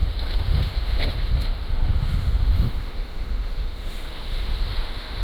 椰油村, Koto island - In a small pier
In a small pier, Sound tide, Chicken sounds, Birds singing, Small tribes
Taitung County, Lanyu Township, 28 October 2014